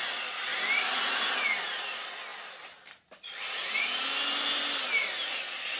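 EGO 56V power head's electric motor running with the edger attachment fitted, its whine swelling and sinking in pitch; it cuts out about three seconds in and starts again. The edger blade does not turn, caused by a drive snap ring pushed out of its groove.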